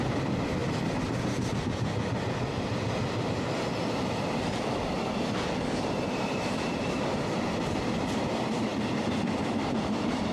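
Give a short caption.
Container freight train behind an EF210 electric locomotive running through at speed: a steady, loud rumble and rattle of wheels on the rails with rail-joint clicks as the wagons pass.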